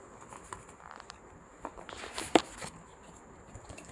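Cardboard carton being handled as a jar is pulled out of it: light scraping and rustling with scattered small clicks, and one sharp knock just before two and a half seconds in.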